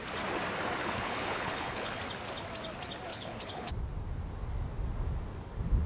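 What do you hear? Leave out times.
Nature soundscape.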